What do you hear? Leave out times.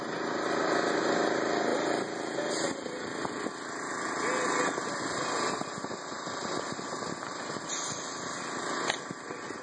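A small engine or motor running steadily.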